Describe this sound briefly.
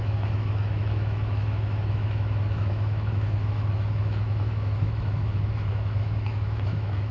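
An old ship's marine diesel engine running steadily, a constant low drone that neither rises nor falls.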